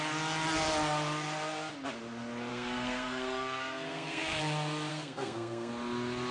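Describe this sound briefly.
Ford Sierra 4000 hill-climb race car engine at full throttle, accelerating hard up through the gears, the revs climbing and dropping sharply at each upshift.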